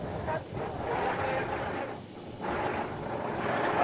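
Wind buffeting an outdoor camcorder microphone: a loud, steady rumble.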